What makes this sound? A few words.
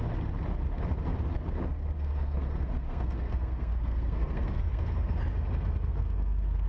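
car engine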